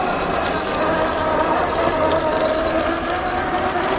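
Electric whine of an RC rock crawler's Hobbywing Fusion SE 1800kv brushless motor and gear drivetrain as it crawls over rocks. The whine is steady and wavers slightly in pitch.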